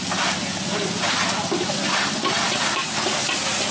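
Oil sizzling and spitting in a wok over a high flame as it is stirred, with repeated short scraping strikes of a metal utensil against the wok.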